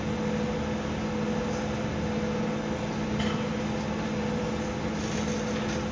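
Steady mechanical room hum, a constant low drone with a higher hum line above it, with a few faint light taps and rustles.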